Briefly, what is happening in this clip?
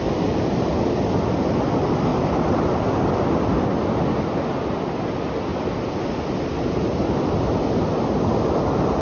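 Surf breaking on a sandy beach.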